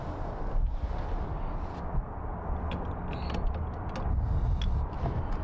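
Rumbling wind and handling noise on the microphone, with rustling and a few light knocks as someone climbs into a car's seat.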